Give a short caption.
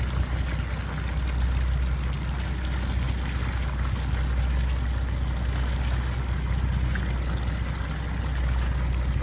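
A boat's engine running with a steady low hum, under a continuous wash of sea water rushing and splashing against the hull.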